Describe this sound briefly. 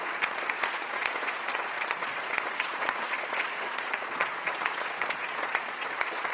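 Audience applause.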